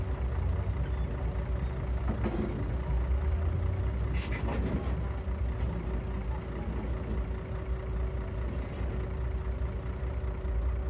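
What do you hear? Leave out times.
Heavy diesel truck engines running.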